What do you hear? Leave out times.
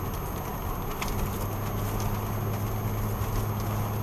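BMW Z3 3.0's straight-six engine droning steadily while cruising, heard from inside the cabin along with tyre and wind noise.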